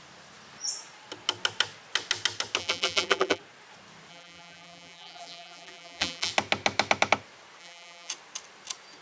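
Light wooden knocks coming in quick runs as small wooden railings are tapped into place: two runs of about eight knocks a second, then a few single knocks near the end.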